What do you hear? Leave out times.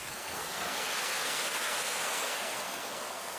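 Sea surf: waves washing in on a beach.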